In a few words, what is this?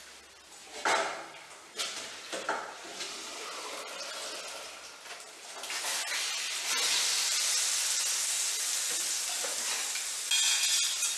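frying pan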